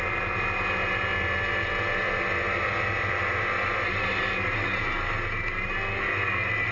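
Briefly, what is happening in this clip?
Porsche 944 race car's four-cylinder engine heard from inside the stripped cockpit, running hard at high revs. The engine note drops and climbs again several times as the car brakes for corners and accelerates out of them.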